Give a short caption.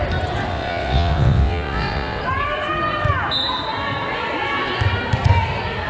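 A volleyball being struck and bouncing on a hardwood gym floor during rallies, amid many voices of players and spectators calling out throughout, in a large gym hall.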